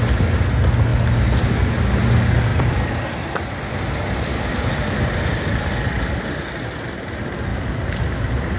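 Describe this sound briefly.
City street traffic on wet pavement: a steady low rumble of cars idling and passing.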